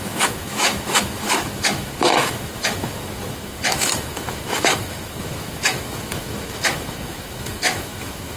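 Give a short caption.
Hands rubbing and scratching at masking tape on a plastic CD, with scattered small clicks and scrapes.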